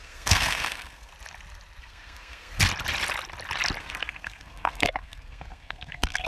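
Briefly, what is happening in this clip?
Small shore waves washing over a camera at the waterline.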